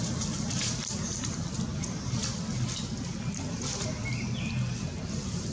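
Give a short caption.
Dry fallen leaves crackling in short, scattered ticks as a baby macaque handles them and shifts among them, over a steady low rumble.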